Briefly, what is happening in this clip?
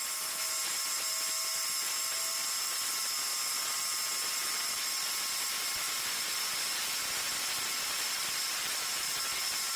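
Wind buffeting the microphone over the rush of the ferry's wake, with a low rumble.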